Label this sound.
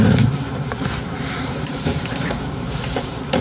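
chopsticks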